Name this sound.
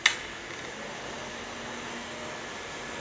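TIG welding arc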